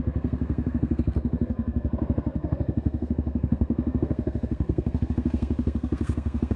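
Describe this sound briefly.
Honda XRE 300 single-cylinder four-stroke engine running steadily under way on a dirt trail.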